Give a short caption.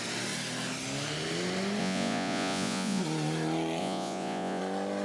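Mitsubishi Lancer Evolution 6.5's turbocharged four-cylinder engine accelerating hard past on a wet circuit.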